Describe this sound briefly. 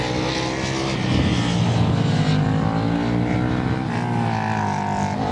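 Several racing motorcycle engines running at once, their pitches sliding slowly up and down as the throttles are worked.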